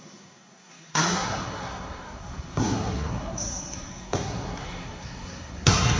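A volleyball being struck four times, about a second and a half apart, during a rally; each hit is a sharp slap that rings on in the reverberant sports hall. A couple of short high squeaks come between the hits.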